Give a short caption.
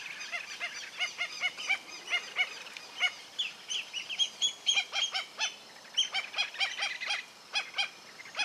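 Rosy-billed pochard ducklings peeping.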